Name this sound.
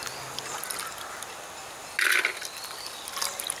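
seeds in pot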